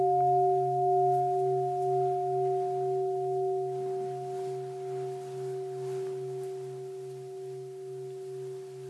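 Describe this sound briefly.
A large Buddhist bowl bell rings out after a single strike and fades slowly to near silence, its lowest tone wavering in a slow, even pulse.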